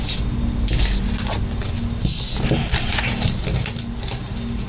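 A deck of oracle cards being shuffled and handled: scattered light clicks and snaps of card stock, with one longer riffling hiss about two seconds in.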